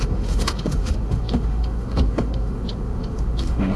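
Inside a car's cabin as it pulls out of a kerbside parking space: steady low engine and road rumble with scattered light clicks.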